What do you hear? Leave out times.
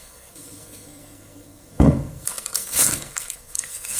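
Kitchen handling noise as the adjustable metal cake ring and its parchment collar are taken off a set cheesecake: a rub and a click.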